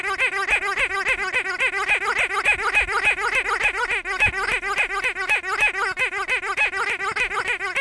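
Squeaky dog toy squeezed by hand over and over, squeaking rapidly without a break, several squeaks a second, each rising and falling in pitch.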